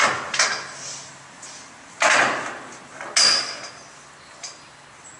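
Knocks and clanks from a horse trailer with a horse standing inside: about six sharp, irregular strikes, one with a brief metallic ring, the loudest about two and three seconds in.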